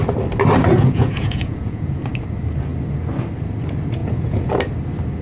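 Small metal tools and test leads clattering and rattling as they are picked up from a cluttered workbench, loudest about half a second in, with one more click about four and a half seconds in. Under it, the DPS5015 module's small cooling fan runs steadily.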